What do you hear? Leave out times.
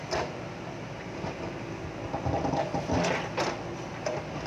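JCB backhoe loader's diesel engine running steadily while the backhoe digs.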